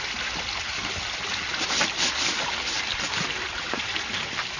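Steady rushing hiss of outdoor background noise with no clear pitch, swelling a little brighter in the middle.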